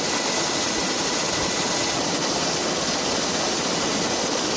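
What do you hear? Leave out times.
Navy MH-60S Seahawk helicopter running steadily, its turbine and rotor noise filling the sound.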